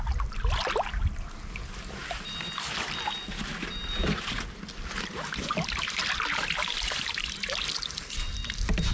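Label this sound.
water splashing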